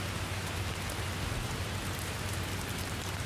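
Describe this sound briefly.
Steady heavy rain falling on grass and foliage, with individual drops ticking sharply.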